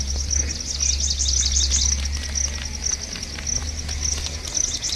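Crickets chirping outdoors: a steady string of short, high chirps repeating several times a second, over a low steady hum.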